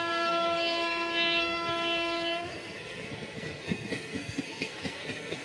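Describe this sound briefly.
Train horn of the WAG5 electric locomotive hauling an Indian Railways express.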